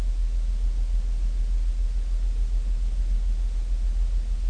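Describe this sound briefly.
Diesel engine of a Kenworth W900L truck idling, heard inside the cab as a steady low rumble.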